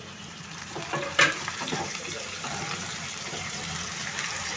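Chopped tomatoes and onions sizzling in oil in a nonstick frying pan, stirred with a wooden spatula; the sizzle builds over the first second or so. One sharp knock, the spatula against the pan, about one and a half seconds in.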